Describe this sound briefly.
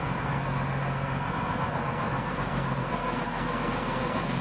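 A ZSU-23-4 Shilka's six-cylinder diesel engine running loudly and steadily, with a fast, rattly beat.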